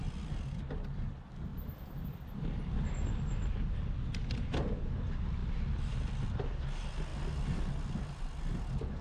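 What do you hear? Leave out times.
Steady wind rumble on the microphone and tyre noise from a cyclocross bike being ridden over rough ground, with scattered short knocks and rattles from the bike.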